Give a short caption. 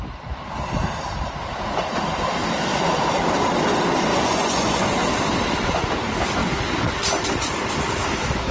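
Kotoden electric commuter trains.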